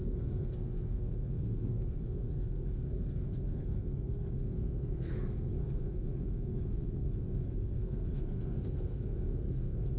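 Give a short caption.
Steady low rumble in the cabin of a Hawaiian Airlines Airbus A330 taxiing, with its Rolls-Royce Trent 700 engines at low power giving a steady hum over the rumble.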